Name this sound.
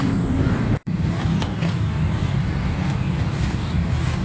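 ambient noise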